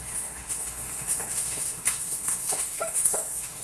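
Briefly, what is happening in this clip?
Cooked rice sizzling as it fries in hot oil and crab fat in a frying pan, with a steady high hiss. A wooden spoon knocks and scrapes now and then against the bowl and the pan as the rice is scraped in and stirred.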